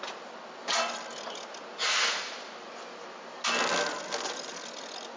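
Keihan 700 series two-car tram at a standstill, releasing compressed air: a sharp click, then short hisses, and a sudden loud hiss about three and a half seconds in that dies away over a second and a half, as the air brakes come off for the tram to move off.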